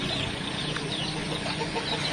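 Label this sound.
bird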